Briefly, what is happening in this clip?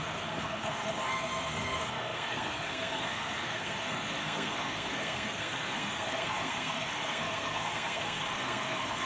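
Band sawmill headrig sawing dry bengkirai (yellow balau) hardwood into a beam: a steady, continuous rasp and whine of the blade in the timber.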